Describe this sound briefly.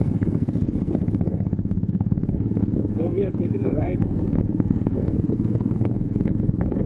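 Motorcycle engine running while riding, together with wind and road noise.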